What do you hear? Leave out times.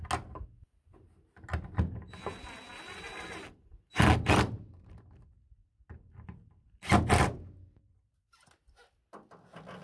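Mirror-mount hardware being fitted: light clinks and taps of metal parts.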